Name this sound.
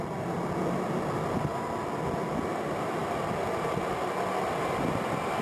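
forklift engine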